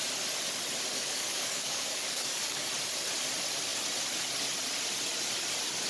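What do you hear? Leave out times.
Steady, unbroken rush of falling water, like a waterfall, with no change or break.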